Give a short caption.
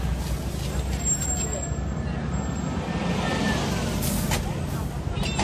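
A vehicle engine running at idle or a crawl, a steady low hum heard from inside the cab.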